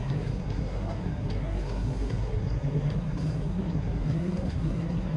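Semi truck's diesel engine running steadily at low speed while manoeuvring, heard from inside the cab as a low drone. A light ticking repeats about two or three times a second throughout.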